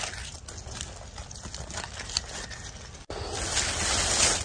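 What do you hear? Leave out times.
Dry pine needles and dead bracken on the forest floor rustling and crackling as a hand brushes through them, in several uneven bursts.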